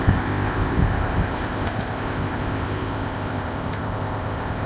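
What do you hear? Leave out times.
Steady hum of road traffic heard as city ambience.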